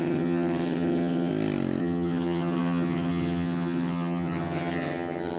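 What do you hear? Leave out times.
Trail dirt bike engine revving up and down under throttle as it climbs a steep dirt slope.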